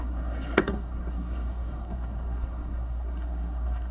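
Metal serving tongs clicking on a wooden cutting board as they are set down: two sharp clicks just under a second apart, then a few faint ticks, over a steady low hum.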